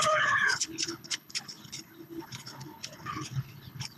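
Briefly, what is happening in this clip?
Dry soil in a clay flowerpot being scraped and dug by hand and with a stick: many short scrapes and taps.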